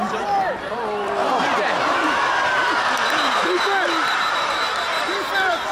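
Football crowd in the stands shouting and cheering during a long run, many voices overlapping and swelling louder about one and a half seconds in.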